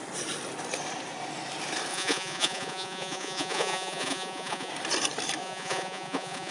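Steady outdoor background noise with scattered short, soft clicks and rustles.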